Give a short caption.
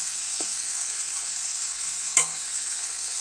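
Breaded chicken strips deep-frying in hot oil in a stainless steel pot: a steady sizzle, broken by a few sharp clicks.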